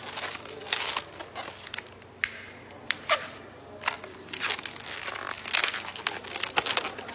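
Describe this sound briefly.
Latex twisting balloons squeaking and rubbing against each other as they are twisted and locked by hand, in a run of short sharp squeaks and rubs.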